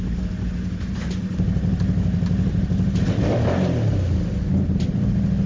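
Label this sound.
ATV engine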